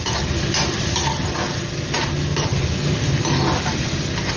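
Chopped onion, green chilli and garlic sizzling in hot oil in a metal kadhai while a perforated metal spatula stirs them, its strokes giving several sharp clicks and scrapes against the pan.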